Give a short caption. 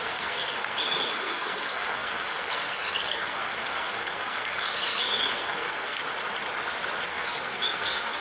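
Small birds chirping and calling again and again, short high notes scattered throughout over a steady background hiss.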